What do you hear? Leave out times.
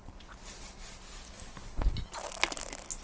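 Close-miked mouth sounds of drinking and chewing, small clicks and swallows.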